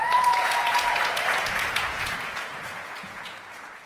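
Audience applauding, with a brief cheer rising over the clapping at the start. The applause fades steadily and dies away near the end.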